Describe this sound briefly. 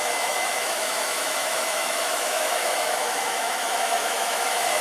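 Hand-held hair dryer running steadily: a rushing blow of air with a faint high whine, used to push wet acrylic paint across the canvases.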